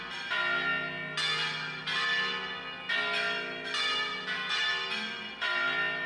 Pl. de Francisco Escolar, Fuenlabrada, Madrid, España - Campanas: Sonidos de los rituales católicos
Repique de campanas de la Iglesia de San Esteban Protomártir en honor a la celebración del Santísimo Cristo de la Misericordia. Es un día festivo en el que realizan una pequeña procesión con la imagen del cristo por el centro de la ciudad. Sonidos de los rituales católicos.
Comunidad de Madrid, España, 14 September 2021, 19:17